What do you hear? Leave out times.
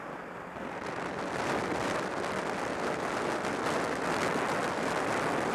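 Sport motorcycle at freeway speed: a loud, steady rush of wind on the microphone over the engine and tyre noise.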